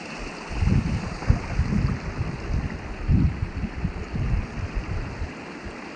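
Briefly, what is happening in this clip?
Wind gusting on the microphone over the steady rush of a small mountain stream running down over rocks.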